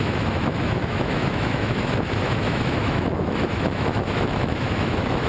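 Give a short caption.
Wind buffeting the camera microphone of a BMW F 800 GS motorcycle riding down a dirt and gravel road, with the bike's 798 cc parallel-twin engine running underneath. A loud, steady rush with no pauses.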